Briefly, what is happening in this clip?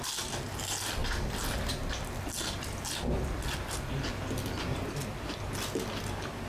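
Close-up eating of crispy fried lumpia shanghai with rice.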